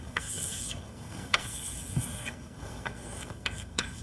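Chalk drawing on a blackboard: faint scratchy strokes lasting about half a second each, with several sharp taps of the chalk on the board.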